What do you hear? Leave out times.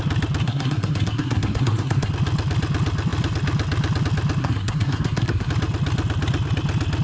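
Harley-Davidson Forty-Eight's air-cooled 1200 cc V-twin running through a Vance & Hines exhaust, a steady, low, rapid exhaust pulse.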